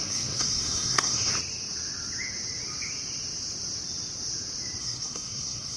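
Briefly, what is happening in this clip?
Steady, high-pitched drone of rainforest insects, with occasional short bird chirps.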